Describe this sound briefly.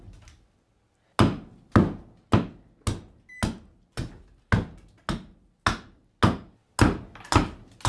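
A hatchet chopping into a branch of green black walnut on a wooden chopping block: a string of sharp thunks.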